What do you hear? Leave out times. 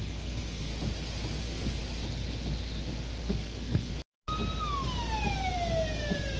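Heavy rain falls steadily.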